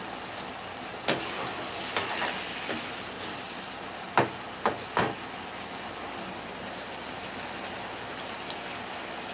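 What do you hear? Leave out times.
Food sizzling steadily in a frying pan on a gas burner, with about ten scattered clinks and knocks of a spatula and other kitchen utensils against the pan and dishes.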